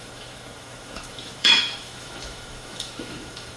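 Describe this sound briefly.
Metal cutlery clinking against a ceramic dinner plate.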